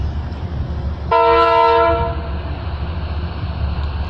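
A commuter train's horn sounds one blast about a second long, a little over a second in, over the train's steady low rumble.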